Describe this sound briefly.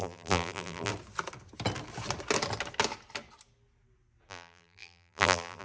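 Hand tools and plastic storage tubs being handled on a workbench: a run of irregular clattering knocks and scrapes.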